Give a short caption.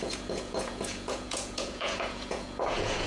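A metal spoon knocking and scraping on a bowl and baking tin as thick cake batter is scooped into the tin.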